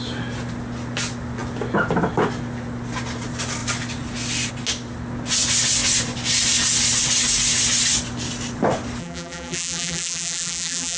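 Sandpaper rubbed briskly back and forth along the metal barrel of a Crosman 760 Powermaster air rifle, taking off rust to shine the steel. It comes as rapid scratchy strokes in two spells, one starting about five and a half seconds in and another near the end, after a few soft clicks and rustles as the paper is handled.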